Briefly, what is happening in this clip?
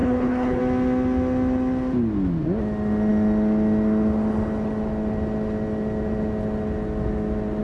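Kawasaki Z900's inline-four engine through an Akrapovic carbon full exhaust system, on the move. Its pitch climbs under acceleration.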